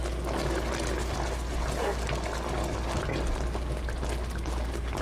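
Thick, cream-enriched country gravy boiling in a pan as it thickens: a quiet bubbling scattered with many small pops.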